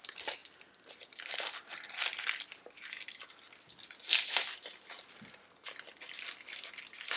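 Crinkling and crackling from hands working at a Play Foam Pals toy and its packaging, in short irregular strokes with brief pauses, loudest about halfway through.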